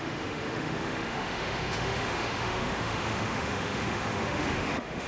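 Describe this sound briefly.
Single-deck diesel buses passing close by on a city street: engine running and tyre noise swelling as a bus goes by.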